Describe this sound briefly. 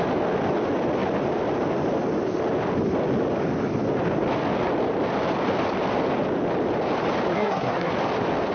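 Rough surf breaking and washing up a sandy beach in strong wind: a steady, unbroken roar, with wind on the microphone.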